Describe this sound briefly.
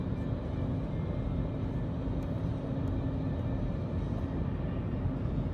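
Steady cabin noise of a jet airliner in flight close to the ground: the turbofan engines' even drone and the rush of air over the fuselage, with a steady low hum.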